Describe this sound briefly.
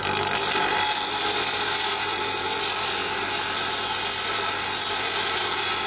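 Bench grinder wheel grinding the tabs off a forged aluminium Shimano XT crank arm held against it: a steady motor hum under a high grinding hiss and whine.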